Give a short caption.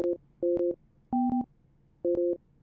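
Touch-tone (DTMF) phone keypad tones: five short two-tone beeps at uneven intervals, each key giving a different pair of tones. This is a host PIN being keyed in at an automated phone prompt.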